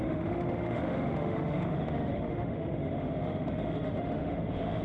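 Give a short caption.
Motorcycle engines running as a group of motorcycles moves off and rides along, heard from a camera mounted on one of the bikes: a loud, steady rumble whose engine pitch rises and falls a few times as the riders work the throttle.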